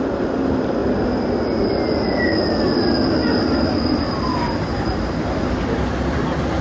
Sound effects > Vehicles
Tram sound
Tram arrival and departure sequences including door chimes and wheel squeal. Wet city acoustics with light rain and passing cars. Recorded at Sammonaukio (17:00-18:00) using iPhone 15 Pro onboard mics. No post-processing applied.
15, city, iPhone, light, mics, Pro, rain, Tram